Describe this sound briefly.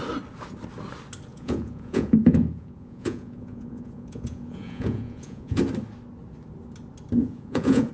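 Hand tools clanking and knocking against the underside of a car as a wrench is worked loose at the oil drain point during an oil change: irregular metal knocks, clicks and short scrapes.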